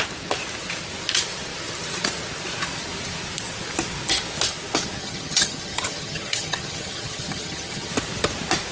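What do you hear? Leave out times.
Machete chopping and trimming a wooden stick on a stone: a long run of sharp, irregular knocks, some coming in quick clusters.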